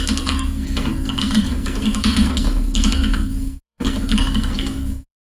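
Typing on a computer keyboard: quick runs of keystroke clicks over a low steady hum. The sound cuts out to silence twice, briefly just after three and a half seconds in and for about half a second near the end.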